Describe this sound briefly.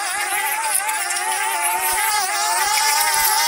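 Petrol brush cutters running at high revs: a steady engine whine whose pitch wavers up and down slightly as the heads cut through the weeds.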